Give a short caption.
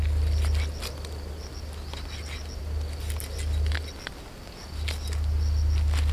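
Eating grilled chicken with the hands: scattered crackles and clicks of tearing and chewing, over a low rumble that swells and fades. An insect chirps in short, evenly repeated bursts.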